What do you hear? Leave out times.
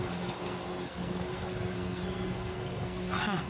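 Birds calling over a steady low hum.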